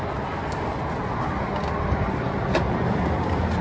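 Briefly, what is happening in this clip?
Street traffic: a road vehicle's engine rumbling nearby, swelling and easing as it runs.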